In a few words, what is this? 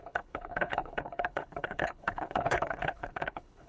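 speargun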